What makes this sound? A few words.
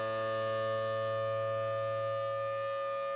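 warning siren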